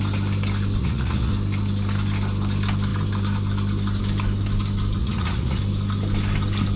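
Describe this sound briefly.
Aquarium equipment running: a steady low hum from the tank's pump, with bubbling, trickling water and scattered faint small clicks.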